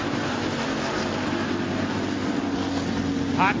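Several dirt-track street stock race cars running at racing speed: a steady drone of engines, with a man's voice coming in near the end.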